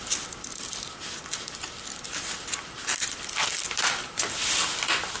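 Rustling and crackling of the printed plastic-coated cover sheet being slowly peeled back off a diamond painting canvas's adhesive surface. Faint at first, louder and denser from about three seconds in.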